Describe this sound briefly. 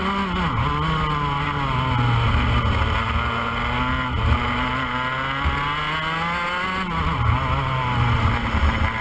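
IAME X30 125cc two-stroke kart engine heard from on board the kart.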